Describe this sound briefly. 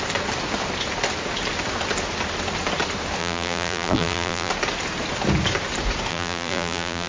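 Steady rain, an even hiss flecked with scattered close drop hits.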